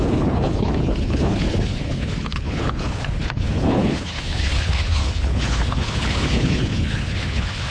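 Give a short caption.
Wind buffeting an action camera's microphone at skiing speed, with the hiss and scrape of skis on chopped snow, surging and easing with each turn.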